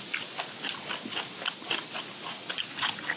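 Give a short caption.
Close-miked chewing and crunching of steamed skate and crisp bean sprouts, in quick irregular crunches.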